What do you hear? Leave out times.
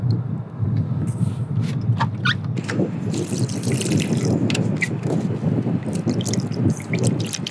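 Water sloshing and splashing in a stainless steel bowl as cleaned razor clam meat is rinsed and swished by hand, with rinse water tipped out onto the sand.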